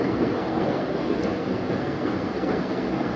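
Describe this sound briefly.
Steady background hiss with a faint low hum, a room tone with a few faint soft ticks scattered through it.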